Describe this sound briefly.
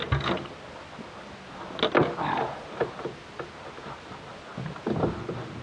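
Mostly quiet.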